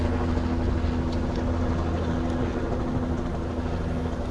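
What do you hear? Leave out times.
Steady drone of a running engine holding a constant pitch.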